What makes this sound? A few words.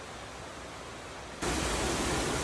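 river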